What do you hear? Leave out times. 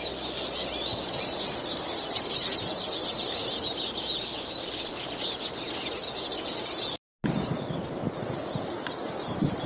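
Many small birds chirping and twittering at once in the trees, a dense, steady chatter of short high calls.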